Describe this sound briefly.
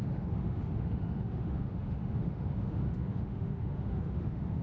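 Cabin noise of an Airbus A330-300 airliner rolling on the ground before takeoff: a steady, loud, low rumble of engines and wheels, with a few faint clicks.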